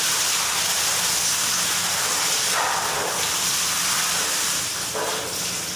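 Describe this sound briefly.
Water gushing out of the open element port of an electric water-heater tank that is still full, a loud steady rush that starts suddenly and splashes over the worker.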